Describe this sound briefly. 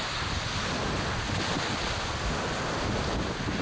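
Whitewater rapids rushing and splashing around an inflatable kayak as it rides through standing waves, with heavy wind buffeting on the microphone.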